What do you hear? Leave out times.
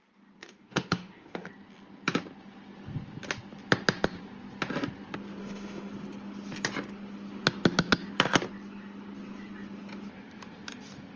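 Hand tools clinking, tapping and scraping against the dirty cast head, valve plate and cooling fins of an old air compressor being stripped and cleaned: a string of sharp metallic clicks and knocks, with a low steady hum behind much of it.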